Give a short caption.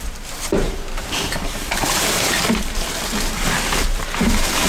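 Fabric rustling as a thick padded blanket and a sleeping bag are handled and spread out on the floor, with scattered knocks and thumps from a wooden table board being moved and set down.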